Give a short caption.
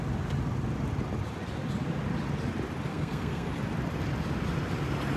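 Steady city street traffic: a continuous rumble of motor vehicles.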